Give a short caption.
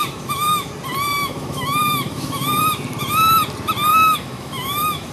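Baby macaque screaming.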